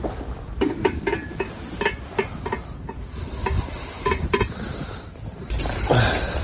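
Light metallic clinks and knocks of a pizza stone's chrome carrier handles being handled, a dozen or so over a few seconds. About five and a half seconds in there is a louder rush of noise lasting about a second.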